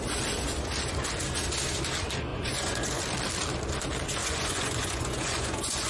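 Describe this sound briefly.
Aluminium foil and butter paper crinkling and rustling as they are folded and pressed around a joint of lamb.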